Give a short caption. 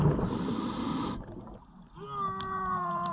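Underwater scuba breathing through a regulator.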